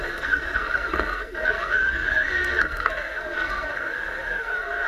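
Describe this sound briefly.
Electric RC truck (Traxxas Summit) drivetrain whining as it drives, the motor and gear whine rising and falling in pitch with the throttle, heard from a camera mounted on the truck's own bumper.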